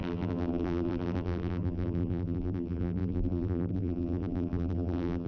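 Motocross dirt bike engine running steadily under the rider, heard close up from a helmet-mounted camera, its pitch rising and falling slightly.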